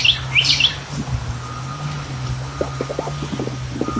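A small songbird chirps a quick run of high notes in the first second, faint against a quiet outdoor background. Later come a few faint short ticks.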